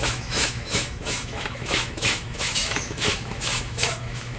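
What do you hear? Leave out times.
Clothes being scrubbed by hand in a metal washbasin.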